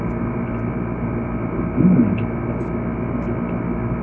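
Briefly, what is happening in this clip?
Steady electrical hum with several steady tones.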